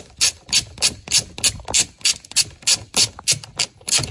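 Socket ratchet clicking steadily, about three clicks a second, as it backs out the 10 mm bolt that holds the steering-wheel airbag.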